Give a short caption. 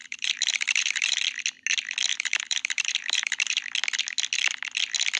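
Plastic LEGO plant pieces clicking and rattling in a rapid, continuous clatter as they are picked from a loose pile and pressed onto the studs of LEGO plates, with brief breaks.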